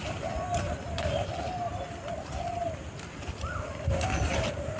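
A dove cooing softly over and over, a low wavering call. A few sharp clicks and a louder thump about four seconds in.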